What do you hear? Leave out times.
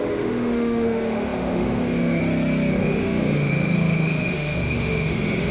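S550 Ford Mustang making a pull on a chassis dyno.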